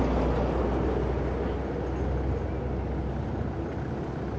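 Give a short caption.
City street traffic.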